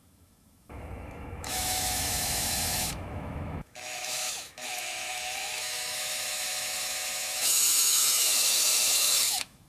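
Electric drill running as it bores a hole through the end of a thin wooden ruler. It starts about half a second in, stops briefly twice around the middle, runs louder near the end, and its pitch drops as it shuts off.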